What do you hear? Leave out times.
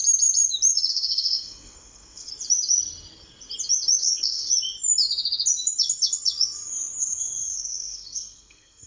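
A small songbird singing in long, high-pitched phrases of rapid trills and twittering repeated notes.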